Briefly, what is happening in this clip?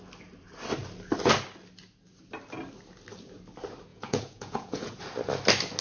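Kitchen knife cutting through packing tape on a small cardboard box, with scattered sharp clicks and knocks of the knife and box against glass.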